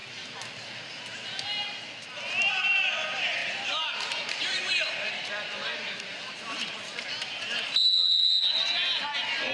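Live ambience of a wrestling bout: indistinct shouting voices and high squeaks from around the mat. About seven and a half seconds in comes a short, steady, high whistle tone, the loudest sound here.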